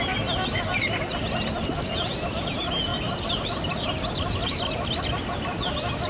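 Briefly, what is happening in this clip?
A dense chorus of many birds calling at once: quick rising and falling chirps over a mass of shorter repeated calls, with no pause.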